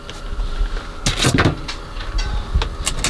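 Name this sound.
handling noise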